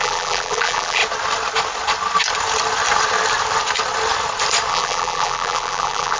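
Pencil making short scratching strokes and taps on drawing paper: faint, irregular ticks, with one sharper click about two and a half seconds in.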